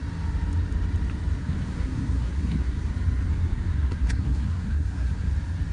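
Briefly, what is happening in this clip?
Steady low rumble of road and engine noise inside a moving car's cabin.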